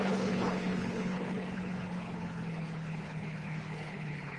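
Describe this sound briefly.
Vehicle engine running with a steady low drone.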